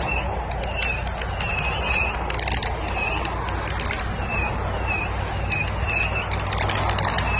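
Fireworks crackling and popping in quick irregular clicks, over a steady low rumble.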